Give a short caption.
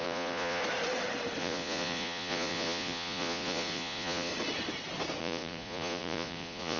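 Long freight train of container flatcars passing at speed over jointed rail, the wheelsets striking the rail joints in a fast, steady clickety-clack rhythm.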